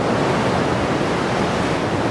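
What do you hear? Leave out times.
Ocean surf.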